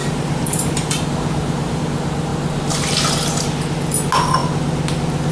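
Milk being poured into an aluminium pressure cooker of cooked moong dal: a faint liquid splash about three seconds in, then a single light clink, over a low steady hum.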